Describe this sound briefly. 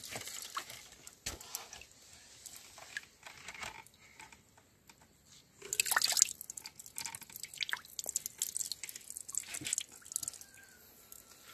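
Liquid dripping irregularly into a small pool in a stone pit beneath a traditional wooden-beam press.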